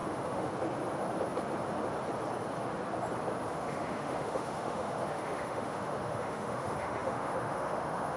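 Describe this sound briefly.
Riverside ambience: insects trilling in a steady high-pitched drone over a steady low rush of background noise.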